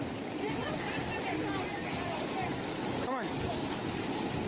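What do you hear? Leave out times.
Steady rushing and churning of aerated pool water, stirred up by the jets of a hotel lazy river.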